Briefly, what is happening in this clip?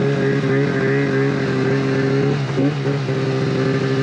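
Snowmobile engine running under load at a steady high speed, its pitch held even for most of the stretch.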